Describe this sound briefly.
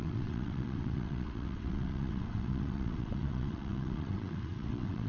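Steady low rumble of a car rolling slowly along a gravel road, with no sudden sounds.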